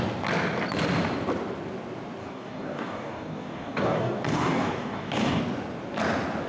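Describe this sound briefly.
Irregular thuds of a basketball bouncing on a hardwood gym floor and striking the hoop, each with a hall echo; a few impacts are much louder than the rest.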